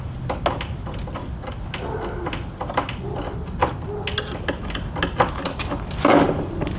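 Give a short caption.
Hand screwdrivers turning screws into a particleboard wardrobe door to fit the hinges: irregular small clicks and ticks.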